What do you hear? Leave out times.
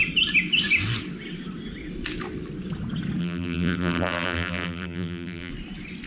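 Steady high-pitched drone of insects with occasional bird chirps over a quiet lakeside background.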